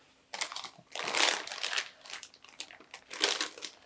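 Clear plastic shipping bag crinkling as hands open it and reach in to pull out a bare-root anthurium. The crinkling comes in irregular bursts, starting about half a second in.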